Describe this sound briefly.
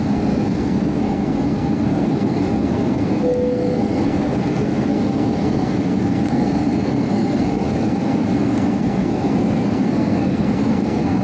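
Steady roar of engine and airflow in the cabin of an Airbus A320-232, whose IAE V2500 turbofans run at reduced power on the descent for landing.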